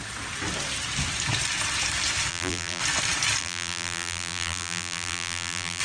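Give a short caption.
Chopped tomatoes sizzling as they fry in a hot pan of onion and olive oil.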